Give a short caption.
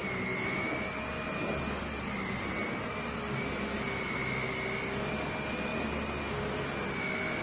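Dyson upright vacuum cleaner running on thick carpet, its motor whine wavering in pitch as the head is worked back and forth.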